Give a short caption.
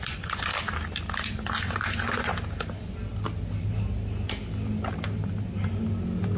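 Foil food pouches crinkling and crackling as they are handled, torn open and shaken out.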